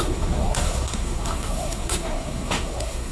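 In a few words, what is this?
tripod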